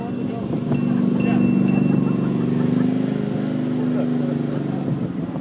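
A steady engine drone that swells over the first second or two and fades out near the end, with voices in the background.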